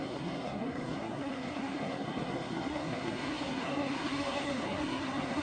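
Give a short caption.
Mercedes-Benz Actros truck with a Bergmann manure spreader body running while spreading solid manure: engine and spreader mechanism with a steady hum, growing louder as the truck comes closer.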